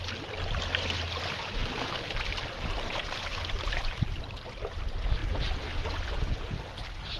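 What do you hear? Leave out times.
Water rushing and splashing along the hull of a wooden sailing canoe moving through choppy water.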